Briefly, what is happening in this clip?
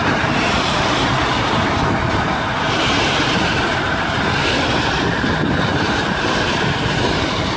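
SM42 diesel-electric shunting locomotive running as it hauls a tank wagon and open coal wagons, with the wagon wheels rolling and clicking on the track.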